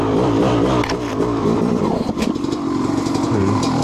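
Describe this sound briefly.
250 cc two-stroke dirt bike engine running at low revs on a trail, its pitch rising and falling with the throttle.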